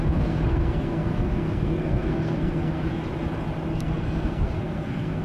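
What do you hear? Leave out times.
Jet engines of a Boeing 747 freighter taxiing at idle thrust: a steady low hum with two held tones over a rumble.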